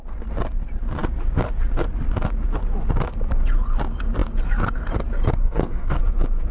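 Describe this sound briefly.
Thin sheets of clear ice being bitten and crunched, close-miked: a dense, continuous run of sharp cracks and crackling crunches.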